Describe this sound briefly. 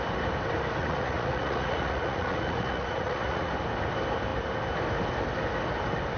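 Two diesel freight locomotives, Canadian Pacific 8207 and Kansas City Southern 4111, idling at a standstill: a steady engine drone with a steady whine on top.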